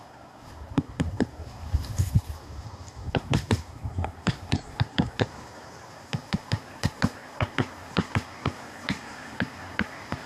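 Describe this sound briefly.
Repeated sharp knocks of a tool striking wood: a few single knocks.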